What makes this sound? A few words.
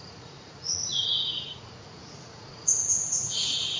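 animal calls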